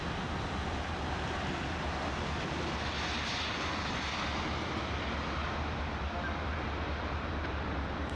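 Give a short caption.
Pair of EMD diesel locomotives running at a distance as they approach, a steady low rumble, over a constant hum of city traffic.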